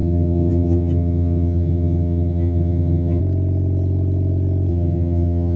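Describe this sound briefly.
A Honda sedan's engine starting through an aftermarket muffler.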